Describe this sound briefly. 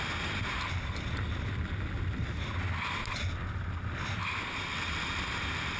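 Steady wind rushing over a helmet-mounted camera microphone during parachute canopy flight, a low buffeting rumble.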